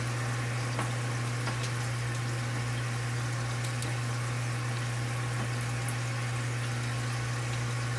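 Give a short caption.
A steady low hum over a faint even hiss, with a few faint clicks.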